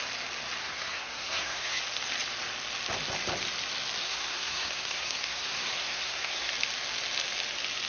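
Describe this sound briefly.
Rice, chicken and sauce sizzling in a frying pan.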